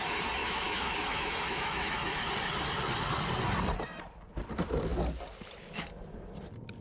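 Power ice auger drilling through lake ice with a steady grinding run that cuts off suddenly about three and a half seconds in. A few knocks and thuds follow as the bit is worked in the hole.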